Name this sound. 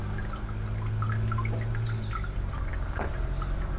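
water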